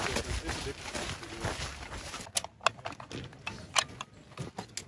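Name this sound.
magazine loading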